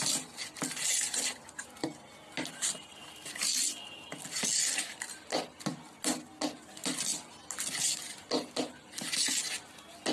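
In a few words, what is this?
spoon and bowl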